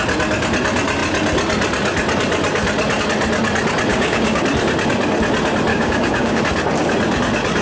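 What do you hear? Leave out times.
Engine of a small narrow-gauge park-railway diesel locomotive running as it pulls the train, with a slow, uneven low chugging.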